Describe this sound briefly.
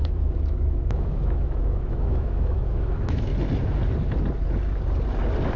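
Steady low rumble on a fishing boat at sea: the boat's engine mixed with wind on the microphone and the wash of the sea, with a few short sharp ticks.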